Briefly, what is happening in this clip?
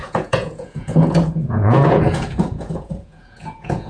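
Kitchen knife cutting garlic cloves on a wooden cutting board.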